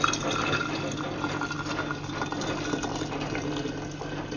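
Hot spiced milk tea pouring steadily from a saucepan through a plastic tea strainer into a ceramic teapot, starting right at the beginning.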